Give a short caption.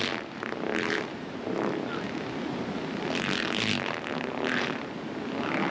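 Kites buzzing as they catch the wind, a rough steady drone.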